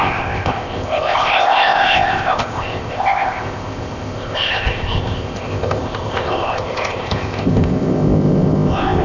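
Soccer players shouting calls to each other across the pitch, in short high-pitched cries, over a steady low rumble of wind on the microphone. A single thump comes about four and a half seconds in.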